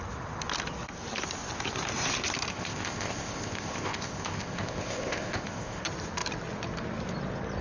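Steady low outdoor rumble with scattered sharp clicks and ticks.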